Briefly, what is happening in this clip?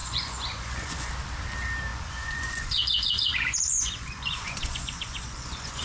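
Small songbirds chirping in short runs of quick, high notes.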